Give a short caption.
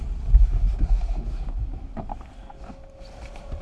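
Rustling and scraping of a nylon jacket and hands searching around a car's centre console.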